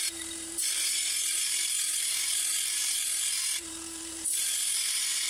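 Bench belt/disc sander (Sealey, 250 W) running with a steady motor hum while a steel lawn mower blade's cutting edge is ground against its narrow sanding belt to sharpen it. The grinding hiss starts about half a second in, stops briefly about three and a half seconds in as the blade is lifted off, then resumes.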